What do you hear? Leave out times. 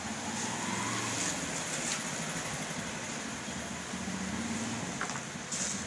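Shop room tone: a steady low hum under indistinct voices, with scattered clicks and knocks as selfie sticks and their cardboard boxes are handled on a glass counter.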